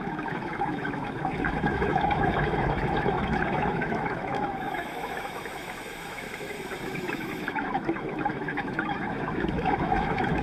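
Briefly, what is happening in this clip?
Scuba diver breathing through a regulator underwater.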